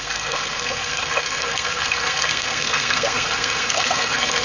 arêches, France - Strange fountain
The strange fountain placed in the center of the ski village called Arêches-Beaufort. It's a quite weird fountain, with an uncommon sounding effect. After one minut hearing the sound, you plunge into the heart of the fountain.